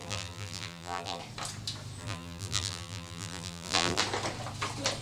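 Irregular clicks and light knocks from hands working on the plastic lower front bumper and its fittings of a car, with a quicker cluster of clicks about three and a half seconds in. A steady low hum runs underneath and stops near the end.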